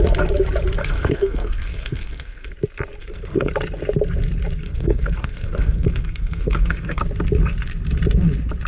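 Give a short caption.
Muffled underwater sound of a camera under the sea: water sloshing and gurgling.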